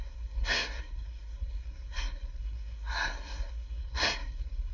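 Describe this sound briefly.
A person with a cold taking short, uneven breaths and small gasps, about seven in all.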